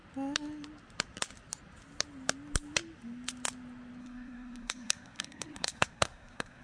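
Wood fire crackling in a small metal fire pit, with sharp, irregular pops and snaps a few times a second. A faint low steady tone comes and goes underneath.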